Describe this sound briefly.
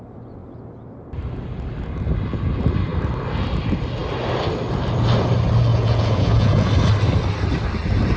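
Dash 8-400 turboprop passing low on landing approach.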